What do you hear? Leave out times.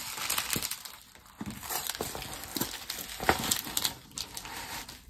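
Plastic packaging crinkling and rustling as small bags of diamond painting drills and the sleeved canvas are handled and put away, with many small irregular crackles.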